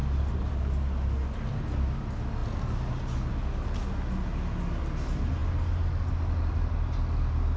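Downtown street traffic: vehicles running past with a steady low rumble.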